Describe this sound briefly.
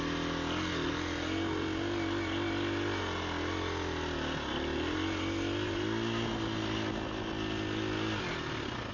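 Dirt bike engine running hard under throttle while climbing a steep, loose dirt hill, heard from on the bike.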